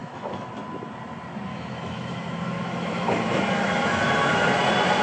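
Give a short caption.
A single-car diesel railcar approaching and passing close by.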